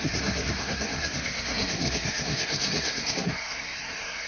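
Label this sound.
pencil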